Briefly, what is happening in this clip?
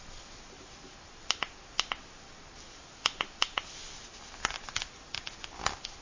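Thin plastic protective film being peeled off an iPhone 12 Pro Max.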